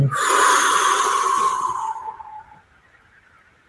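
A man breathing out slowly and audibly, a breathy rush that fades out after about two seconds.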